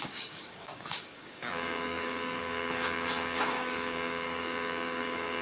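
A few quick small plastic clicks and snaps as the back cover of a Samsung smartphone is pried off. About a second in, a faint steady electrical hum starts and carries on.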